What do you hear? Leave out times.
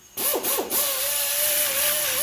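Hand-held pneumatic air tool running on shop air in three bursts.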